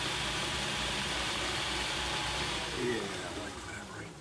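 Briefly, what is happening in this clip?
Metal lathe starting up.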